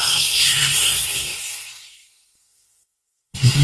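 A pat of butter sizzling as it melts on a hot tawa, a steady hiss that fades out about halfway through, leaving a second and a half of silence before the sizzling returns near the end.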